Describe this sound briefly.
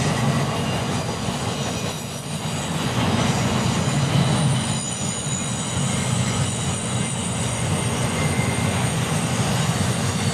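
Double-stack container train's well cars rolling past: a steady rumble of steel wheels on rail.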